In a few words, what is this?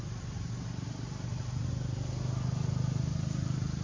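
motor vehicle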